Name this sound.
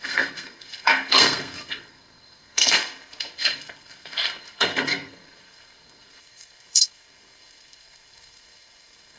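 wheel hub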